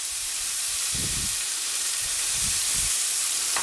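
Chicken breasts searing and pancetta frying in hot pans on a gas stove, giving a loud, steady sizzle that swells slightly, with a few dull low thumps about a second in and again near three seconds.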